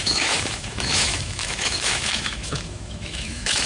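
Hand saw blade scraping and chopping into dry, sandy soil in a series of short strokes, about one or two a second, with a brief lull a little before the end and then a louder stroke.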